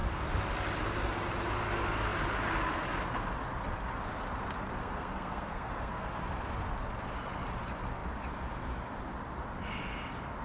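Steady road-traffic noise, a continuous low rumble of passing vehicles, with a brief higher tone about nine and a half seconds in.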